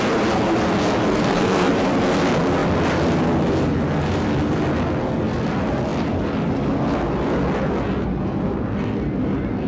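Jet noise from a HAL Tejas light fighter's single General Electric F404 turbofan as it climbs away steeply: a loud, steady rushing rumble whose higher tones fade over the last few seconds as the jet recedes.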